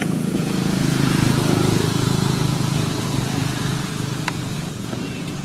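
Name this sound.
engine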